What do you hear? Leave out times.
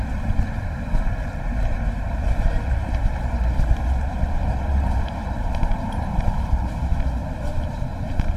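Town-centre street ambience heard on the move.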